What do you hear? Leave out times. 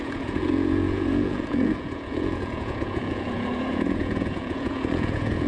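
Husqvarna TE300i two-stroke single-cylinder dirt bike engine, ridden on a trail, its pitch rising and falling again and again as the throttle is opened and closed.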